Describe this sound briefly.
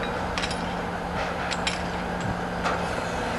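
Steady low machinery hum of a work site with a few scattered, light metallic clinks, some ringing briefly.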